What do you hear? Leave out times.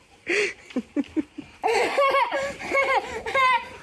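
A person laughing.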